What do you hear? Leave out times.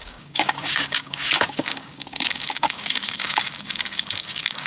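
Bubble-wrap packaging crinkling and rustling as it is handled and opened, with many irregular sharp crackles.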